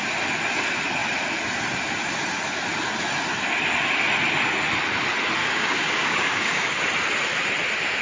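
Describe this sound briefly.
Floodwater rushing and churning over a low concrete crossing: a steady, loud rush of water.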